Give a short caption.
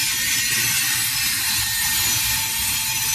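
Double-stack container train rolling past: a continuous rumble and clatter of steel wheels on the rails.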